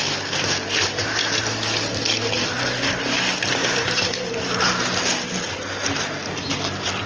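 Small die-cast toy cars clicking and clinking against each other, with plastic bag rustling, as a handful of cars is shaken out and handled. A steady low hum runs underneath.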